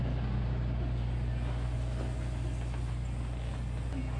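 Steady low droning hum, like machinery running.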